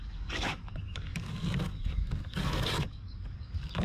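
Packing tape on a cardboard shipping box being slit and torn open: three short ripping sounds, the last about half a second long, then a few sharp knocks near the end as the box is handled.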